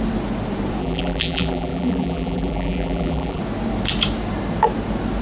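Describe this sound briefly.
Mechanical key switches on an ANAVI Macro Pad 8, a mix of Gateron and Cherry MX switches, being pressed and released one key at a time. Sharp clicks, often in quick pairs, come about a dozen times with long gaps in between.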